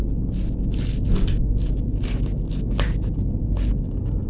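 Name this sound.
paper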